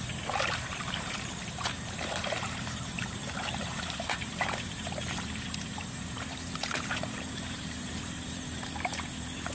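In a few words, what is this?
water splashing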